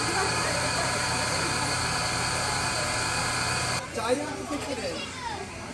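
A steady hum made of several held tones, which cuts off abruptly about three and a half seconds in. After it come people's voices and children's chatter.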